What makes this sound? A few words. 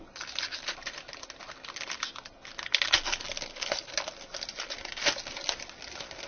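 card pack wrapper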